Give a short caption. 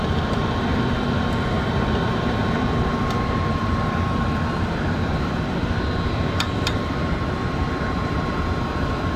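Benchtop drill press running steadily with a high motor whine.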